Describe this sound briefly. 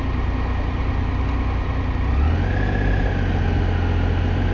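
Triumph Tiger 800 motorcycle's three-cylinder engine running steadily.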